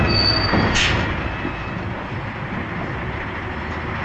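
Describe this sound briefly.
Saviem JL 29 garbage truck pulling up.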